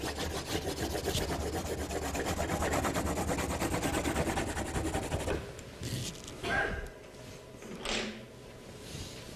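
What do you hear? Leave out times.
Colored pencil shading on paper.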